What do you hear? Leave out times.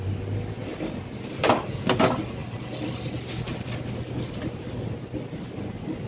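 Steady low kitchen hum and rumble.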